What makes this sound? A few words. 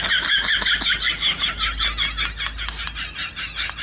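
animal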